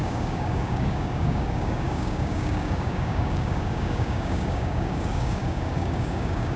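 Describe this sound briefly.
Harbour-side ambience: a steady low rumble with a hiss over it and no distinct events, the kind made by wind and choppy water at a quay with distant traffic.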